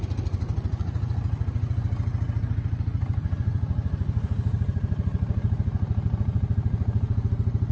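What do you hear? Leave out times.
Yamaha Viking VI 700 side-by-side's single-cylinder engine idling steadily.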